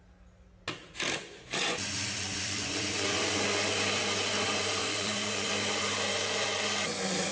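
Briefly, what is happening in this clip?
A run of sharp taps.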